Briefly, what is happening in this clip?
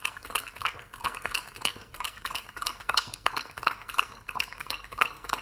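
A dog lapping and slurping a thick kibble-and-oatmeal mush from a glass mug.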